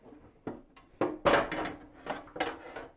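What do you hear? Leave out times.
Irregular clicks, knocks and metallic rattling as the combustion fan and its sheet-metal hood are unplugged and pulled out of a Baxi Eco Four 24F gas boiler.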